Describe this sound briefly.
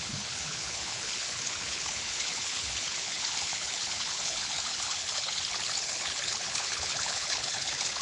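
Shallow forest stream trickling over rocks, a steady rush of running water.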